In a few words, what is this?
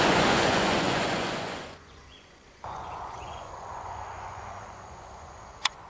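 river rapids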